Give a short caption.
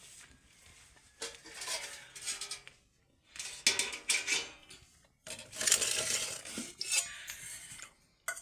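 Steel kitchen utensils and pots clinking and scraping in irregular bursts.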